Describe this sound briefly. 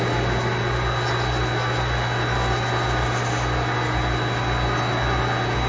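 Vevor MX400 mini lathe running steadily under a facing cut on bar stock: a steady motor hum with a regular low pulsing and a thin high whine.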